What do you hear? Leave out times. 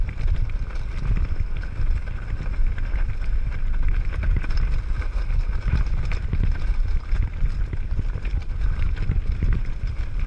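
Mountain bike riding fast downhill over a loose gravel track: tyres on stones and the frame and parts rattling, with frequent sharp knocks over bumps. A heavy rumble of wind buffets the microphone.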